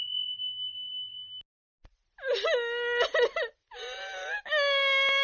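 A steady high beep for about a second and a half. After a short pause comes an exaggerated high-pitched crying wail in long, drawn-out sobs with short breaks between them.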